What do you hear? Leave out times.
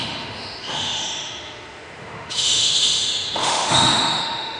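Racquetball rally.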